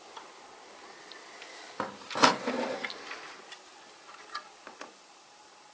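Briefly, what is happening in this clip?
Hard plastic building bricks of a toy rocket-launcher model clicking and knocking as its hinged parts are handled.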